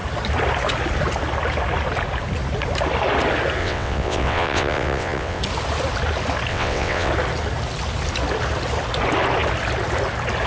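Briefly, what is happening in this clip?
Wind buffeting the microphone outdoors.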